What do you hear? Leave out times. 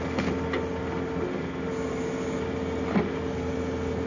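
John Deere compact utility tractor's diesel engine running steadily under load while its backhoe hydraulics whine, as the bucket digs and pries out a tree stump. Scattered sharp cracks and knocks come from roots and wood breaking.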